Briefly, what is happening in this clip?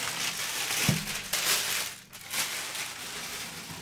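A boxed autographed football helmet being unpacked.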